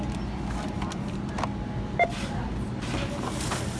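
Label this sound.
barcode scanner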